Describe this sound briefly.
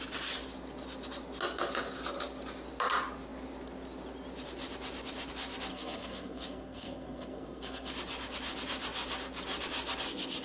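Acorn starch being sifted through a stainless-steel sieve over a metal bowl: a fast, even rasping of powder on the mesh in two long stretches.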